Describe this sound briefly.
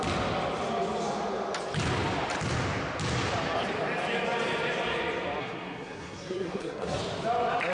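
A basketball bouncing on a hardwood gym floor during play, with players' voices echoing around the large hall.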